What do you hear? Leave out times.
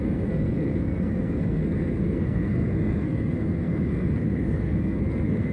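Cabin noise of a Boeing 737 during the landing rollout: loud jet engine roar and rumble from the wheels on the runway.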